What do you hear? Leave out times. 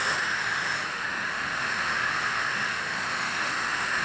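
Electric heat gun running steadily, its blower giving an even hiss with a faint high whine, as it warms vinyl wrap film.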